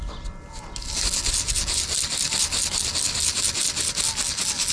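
Rubbing dirt off a freshly dug, corroded coin by hand: a fast, scratchy back-and-forth scrubbing, about six strokes a second, starting about a second in. Faint bird chirps sound behind it.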